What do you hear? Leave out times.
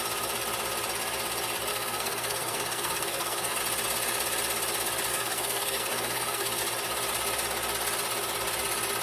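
Home-movie film projector running with a steady, even mechanical clatter as the film feeds through.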